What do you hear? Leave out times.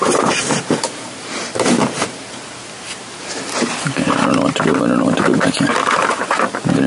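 Blister-packed Hot Wheels cards being handled and set down on a table: irregular bursts of rustling card and plastic, with sharp clicks and taps in between.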